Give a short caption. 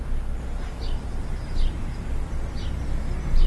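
Outdoor ambience.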